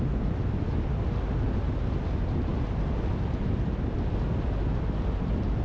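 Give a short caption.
Wind buffeting the microphone over the steady rumble of a vehicle driving along a road.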